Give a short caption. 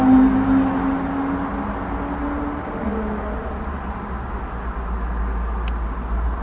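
2007 Volkswagen Beetle's 1.6-litre four-cylinder petrol engine idling.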